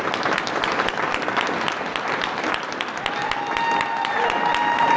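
Audience applauding, with rapid clapping throughout. About three seconds in, a voice holds a long cheer for about two seconds.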